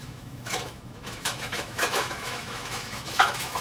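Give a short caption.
Small handling noises of packaging and batteries being picked up: scattered light clicks and rustles.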